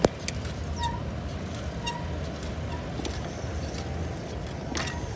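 A mountain bike's tyre rolling on asphalt under a steady low wind rumble on the microphone, with one sharp click about a quarter of a second in.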